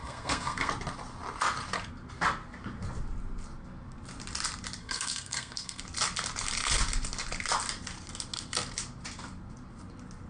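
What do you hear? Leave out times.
Trading-card pack wrapper being torn open and crinkled, in irregular rustling bursts with sharp crackles.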